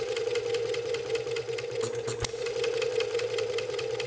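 Model hit-and-miss engine running on a vapor carburetor: a fast, even clicking over a steady hum as it coasts, with a single sharp bang about halfway through as it fires.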